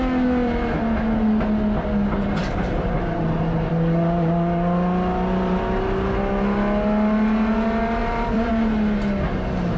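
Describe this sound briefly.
Rally car engine running hard, its pitch slowly climbing and falling with throttle and speed, with a few sharp dips in the revs.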